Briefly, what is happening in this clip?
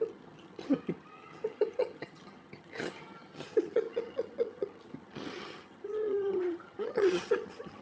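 Pet cats calling while they play with a foxtail grass stalk.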